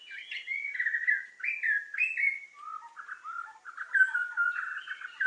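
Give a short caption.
Birds chirping and whistling in quick, short phrases, with a few brief pauses between them.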